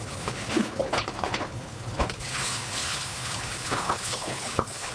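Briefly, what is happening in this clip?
Wok stir-frying: a metal ladle clanking and scraping against the wok.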